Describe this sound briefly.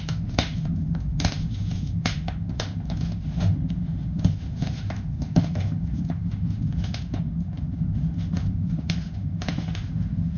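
Wood fire crackling and popping in a traditional Korean ondol firebox (agungi), with irregular sharp snaps over a steady low rumble.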